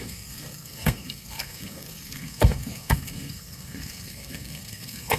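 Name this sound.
chopping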